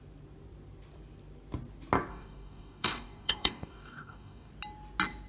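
Metal teaspoon stirring in a drinking glass of water, clinking against the glass about seven times from about one and a half seconds in, some clinks ringing briefly.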